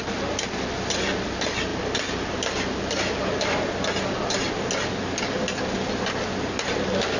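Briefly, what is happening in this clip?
Mutton and its stock boiling and frying hard in a large metal karahi over a high gas flame, being cooked down (bhuna) on high heat. A metal spatula knocks and scrapes against the pan again and again as the meat is stirred.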